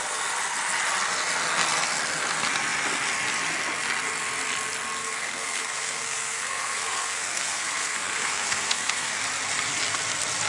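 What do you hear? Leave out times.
HO-scale Bowser C-636 model diesel locomotive running on the track, new with little run time, its motor and truck gears giving a steady whirring, ratchety mechanical noise.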